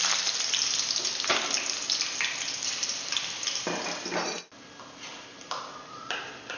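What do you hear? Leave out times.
Hot oil sizzling and spluttering in a steel kadai as a tempering of cumin seeds, green chillies, dried red chillies and curry leaves fries, with a spatula stirring and clinking against the pan now and then.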